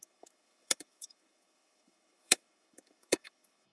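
Sharp plastic clicks and taps as a plastic trim removal tool pries at a plastic push-pin clip in a Tesla Model 3's lower dash trim panel. Three louder clicks, the loudest about two and a half seconds in, come among lighter ticks.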